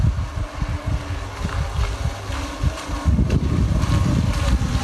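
Uneven gusts of wind rumbling on the microphone, over the steady hum of a small four-propeller remote-controlled fishing boat's motors as it runs back across the water.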